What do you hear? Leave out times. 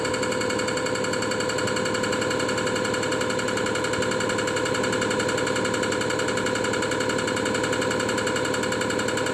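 Common rail injector test bench running: its high-pressure pump drive hums with steady tones while the mounted diesel injector fires in a fast, even rattle.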